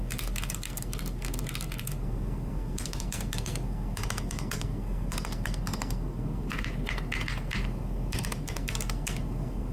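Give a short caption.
TKD Cycle 8 tenkeyless mechanical keyboard being typed on for a sound test.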